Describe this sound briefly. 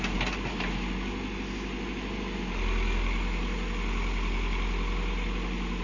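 Diesel engine of a Caterpillar backhoe loader running steadily while the hoe digs, its note rising and falling with the hydraulic load.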